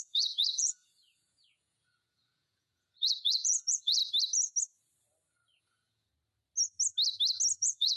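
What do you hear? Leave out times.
Cinereous tit (gelatik batu) singing.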